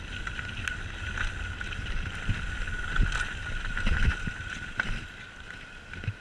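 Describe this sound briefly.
Mountain bike ridden fast down a dirt trail, heard from a chest-mounted camera: wind rumble on the microphone and tyre noise on the dirt, with sharp knocks and rattles from bumps and a steady high hum throughout.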